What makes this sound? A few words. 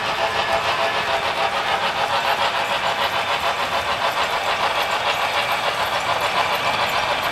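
model train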